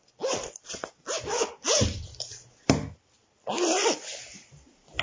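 A dog barking in short yelps, several times, mixed with rustling as the phone is handled and a sharp click about two and a half seconds in.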